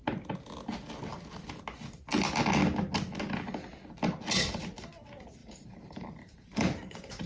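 Small metal clicks and rattles as spring toggle bolts, threaded through a metal wall hook, are fed into holes in drywall. There is a short rattling stretch a few seconds in, a sharp click about halfway through and another near the end.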